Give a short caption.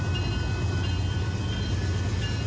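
Union Pacific diesel-electric locomotives passing at close range, their engines running with a loud, steady low drone over the rumble of wheels on the rails.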